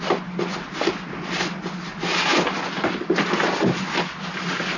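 Nylon fabric rustling and rubbing as a packed inflatable camping pillow is handled and unrolled, with a few sharper crinkles, the loudest about two and a half seconds in.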